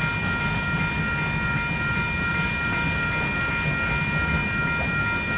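Freight train of covered hopper cars rolling past, its wheels on the rails making a steady low rumble. Several steady high-pitched tones sound above it.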